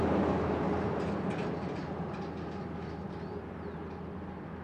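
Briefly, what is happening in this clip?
Open-country ambience with small birds chirping.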